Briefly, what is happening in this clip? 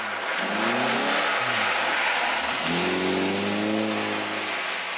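Car engine revving up and down again and again as the car slides sideways on a snow-covered ice track, the revs climbing and dropping several times.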